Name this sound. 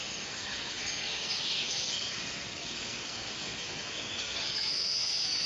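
bird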